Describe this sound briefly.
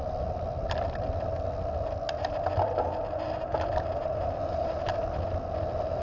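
Trek Top Fuel 9.8 mountain bike rolling fast downhill on asphalt: a steady buzz from the moving bike with wind rumble on the microphone, and a few sharp clicks and rattles from bumps.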